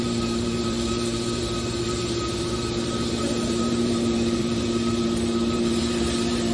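Hydraulic scrap metal baler running, its power unit giving a steady droning hum with two low tones and a fainter higher whine.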